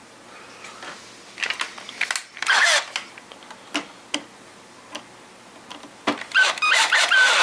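Powered Phillips screwdriver driving the screw that holds a replacement RCA board into a Technics 1200 turntable: a short run about two and a half seconds in, then a longer run with a steady motor whine near the end, between small clicks from handling parts and cables.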